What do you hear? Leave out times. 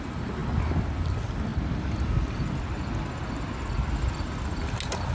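Steady low rumble of wind and tyre noise from riding a bicycle along a sidewalk.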